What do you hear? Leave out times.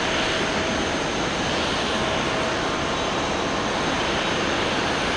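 Jet engines of an Airbus A330-200 airliner on final approach to land: a steady rushing jet noise with a faint high whine.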